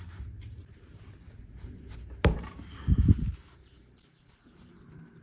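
Small metal parts of a rusty coil tattoo machine handled while it is taken apart: a sharp metallic click about two seconds in, followed by a couple of dull knocks, with faint small clicks of handling before and after.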